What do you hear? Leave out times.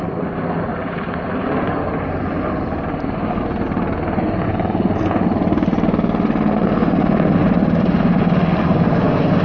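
U.S. Navy Sikorsky MH-60 Seahawk helicopter flying past with the chop of its rotor and the whine of its turbines.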